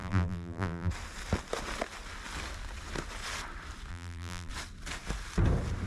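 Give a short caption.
Heavy red oak rounds being heaved into a pickup truck bed, landing with repeated dull thuds and knocks, between stretches of footsteps and rustling in dry leaves.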